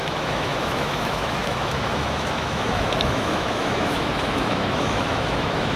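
Crawdad boil bubbling hard in a pan on a portable gas camp-stove burner: a steady, even bubbling and rushing noise.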